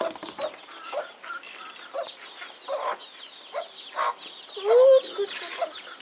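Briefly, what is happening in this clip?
Domestic chickens clucking, a run of short calls one after another.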